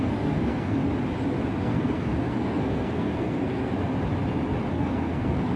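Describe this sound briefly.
An arriving passenger train hauled by an EP07 electric locomotive.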